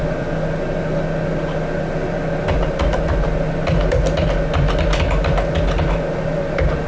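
Computer keyboard typing: scattered keystrokes, thickest between about two and a half and six and a half seconds in, then a single last keystroke near the end, over a faint steady hum.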